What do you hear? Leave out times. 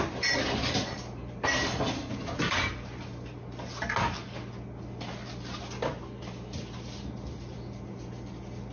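Kitchen handling noises.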